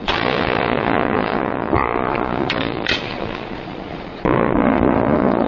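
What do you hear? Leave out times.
Twelve-bore shotguns firing at driven pheasants: an irregular string of shots, some loud and close, many fainter and farther off, each trailing away in echo.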